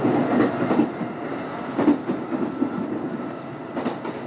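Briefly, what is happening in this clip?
Kintetsu 8800 series electric train with field-phase control running: its traction motors and gears whine, climbing steadily in pitch as the train accelerates.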